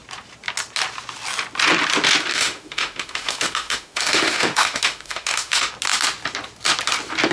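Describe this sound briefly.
Cricut Infusible Ink transfer sheet crinkling and crackling in the hands as the cut excess is bent and peeled off its clear plastic liner during weeding. The sound comes in many short, irregular crackles.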